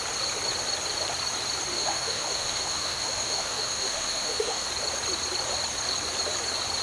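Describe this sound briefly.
A steady chorus of crickets trilling at two high pitches, over the continuous rush of flowing river water.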